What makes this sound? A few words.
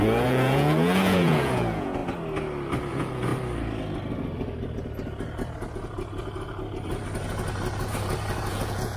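snowmobile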